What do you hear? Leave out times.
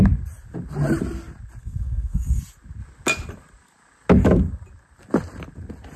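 Aluminium tent poles being handled and set down on a plywood deck: a few sharp knocks and clinks.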